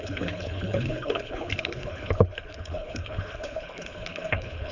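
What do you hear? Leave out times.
Underwater sound picked up by a camera in a waterproof housing: a steady, muffled wash of water with many scattered clicks and crackles.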